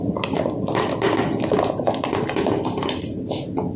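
Rice-flour dumplings sliding off a steel plate and dropping into a pot of boiling water: a quick, irregular run of faint small plops and clicks.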